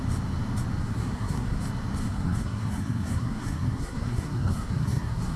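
Graphite pencil scratching on paper in short, even hatching strokes, about three a second, faint.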